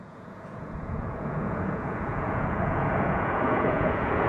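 Jet engine noise from a formation of six military jet fighters passing overhead: a broad rushing rumble that grows steadily louder as the formation approaches.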